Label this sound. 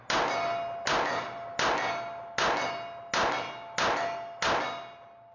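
pistol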